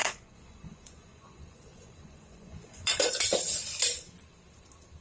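Metal kitchen utensils clattering and clinking for about a second, about three seconds in, after a single sharp click near the start.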